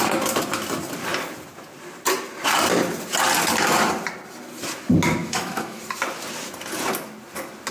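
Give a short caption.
White plastic bath waste and trap pipes being handled and pushed together: an uneven string of plastic knocks, clicks and scrapes, with a couple of dull thumps.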